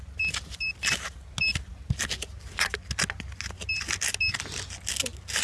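A metal-detecting pinpointer giving short, high beeps in irregular runs as it picks up metal in the soil. Alongside them come scraping and crunching strokes of hands digging through earth and stones.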